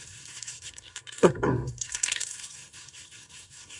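Rustling and rubbing of a crumpled sheet being dabbed onto the wet spray paint of a painting to lift paint for texture, with one louder knock and crinkle about one and a half seconds in.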